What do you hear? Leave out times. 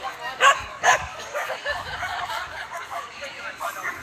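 Dog barking and yipping in short calls over a background of people's voices.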